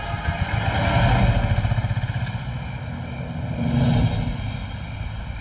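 Motor vehicle engine rumbling, swelling louder about one and a half seconds in and again about four seconds in.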